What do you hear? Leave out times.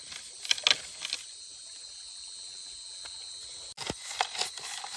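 A steady high insect trill, like crickets.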